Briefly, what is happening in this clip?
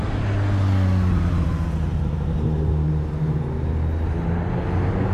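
Riding on a road bike.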